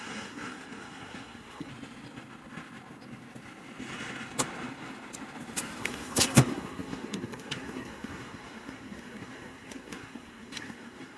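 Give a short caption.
Scattered knocks and clicks from handling a flat-pack particleboard cabinet during assembly.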